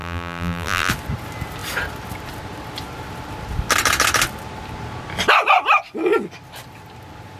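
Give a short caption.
Dogs barking in several short, sharp bursts.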